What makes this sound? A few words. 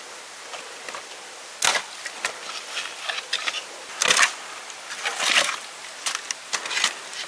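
handling knocks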